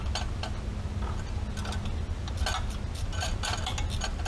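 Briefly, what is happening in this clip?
Hand ratchet clicking in short, irregular strokes, bunched into quick runs a few times, as the banjo bolts of the injector fuel return line on a first-gen Cummins 12-valve diesel are snugged down.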